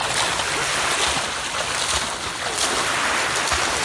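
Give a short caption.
Small sea waves washing onto a pebbly shore, with light splashing of water from wading and swimming.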